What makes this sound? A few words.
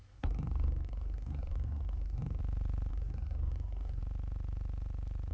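hum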